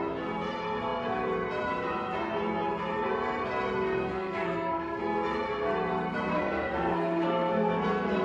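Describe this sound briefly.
The bells of St Mary de Castro church tower being rung in changes: a ring of bells struck one after another in a continuous, even stream of overlapping, ringing tones.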